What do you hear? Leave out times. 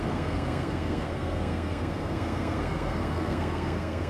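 Steady in-flight cabin noise of a Boeing 737-800, heard from a window seat over the wing: the CFM56 turbofan engines and rushing airflow make a constant deep drone with a rushing hiss over it.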